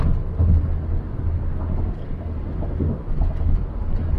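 Road and engine noise heard inside a car's cabin at freeway speed: a steady low rumble, with one brief sharp click a little under half a second in.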